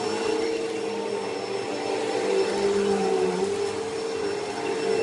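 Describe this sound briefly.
Hoover Elite Rewind upright vacuum cleaner running steadily, a motor whine over a rushing hiss, as it vacuums.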